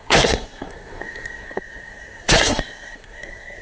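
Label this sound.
rifle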